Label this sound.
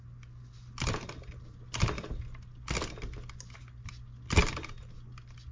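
handling noise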